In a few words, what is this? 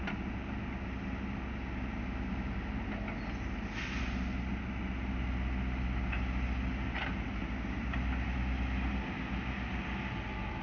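excavator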